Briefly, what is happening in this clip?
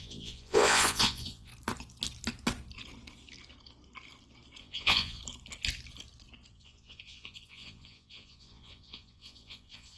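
Close-up eating sounds of glazed roast chicken leg: bites into the skin and meat and chewing, full of sharp crackles, coming in several bursts with short quiet pauses between.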